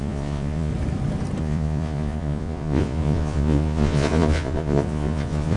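Car driving over a potholed road, heard from inside the cabin: a steady low engine and road rumble, with short knocks and jolts coming more often from about three seconds in as the wheels hit the holes.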